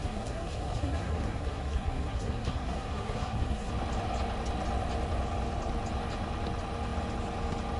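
Cummins ISL 8.9 inline-six diesel of a Thomas Saf-T-Liner HDX school bus running, heard from inside the passenger cabin as a steady low rumble.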